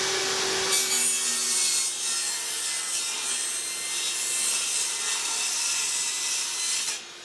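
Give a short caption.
Portable jobsite table saw ripping a thin plywood sheet in two long cuts.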